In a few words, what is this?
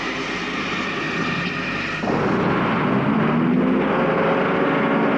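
siren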